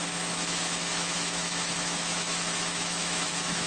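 Steady, faint electrical mains hum with a light hiss from the sound system or recording chain, holding level throughout.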